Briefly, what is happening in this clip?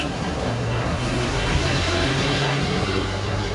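Road traffic: vehicles driving past on a road.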